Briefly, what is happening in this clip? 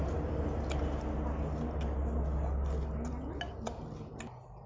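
Close-up wet chewing and mouth smacking while eating noodles.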